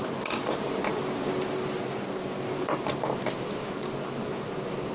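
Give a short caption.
A few sharp clicks and taps from the pencil being handled over the drawing paper: one loud click with two lighter ones after it.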